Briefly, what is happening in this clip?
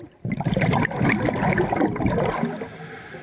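Scuba diver's exhaled bubbles gurgling past an underwater camera.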